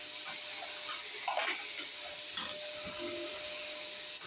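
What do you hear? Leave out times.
Vacuum cleaner running steadily, housed in a bench cabinet and drawing brass trimmings through a hose from a motor-driven case trimmer on a progressive reloading press. Scattered knocks and clicks come from the press being worked.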